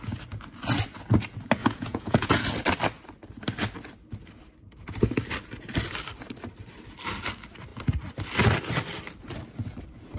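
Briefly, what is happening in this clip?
A corrugated cardboard mailer being torn open by hand: a run of irregular rips and crinkling as the cardboard and its paper facing are pulled apart.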